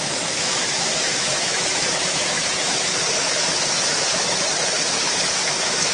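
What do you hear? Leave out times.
Steady rushing and bubbling of koi pond water churned by aeration, with a faint steady hum underneath.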